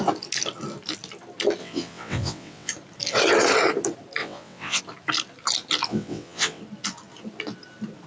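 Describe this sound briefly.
Close-miked eating: a person chewing mouthfuls of rice with curry and dal, with many short wet smacks and clicks and the sound of rice being mixed by hand on a steel plate.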